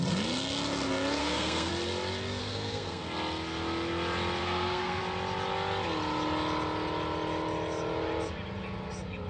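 Two drag-racing vehicles, a pickup truck and a car, launching from the starting line and accelerating hard away down the strip. The engine note starts climbing about half a second in and drops back at each gear change, about three seconds in, about six seconds in and near the end.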